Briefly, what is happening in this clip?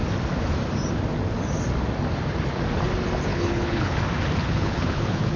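Passing powerboats throwing spray and wake, a steady rush of water with wind on the microphone.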